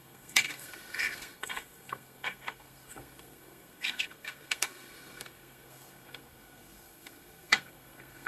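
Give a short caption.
Handling noise: scattered light clicks, taps and rubbing from a phone being held and moved and a stripped USB cable being shifted on a table.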